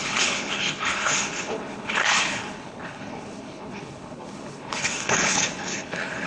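Paper pages of a picture book being turned and handled, rustling in short bursts with a louder swish about two seconds in. A sharp click comes about five seconds in.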